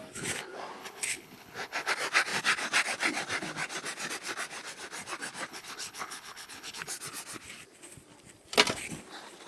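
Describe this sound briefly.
Dry dirt being brushed over a set dog trap to cover its jaws: two long spells of rapid scratchy strokes, with a few sharp knocks between them.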